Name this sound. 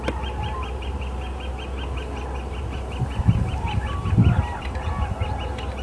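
crane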